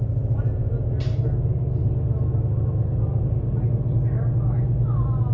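Heavy, steady rumble inside a 2008 New Flyer D35LF bus from its Cummins ISL inline-six diesel and Allison B400R transmission under way. A short hiss comes about a second in, and a whine falls in pitch near the end.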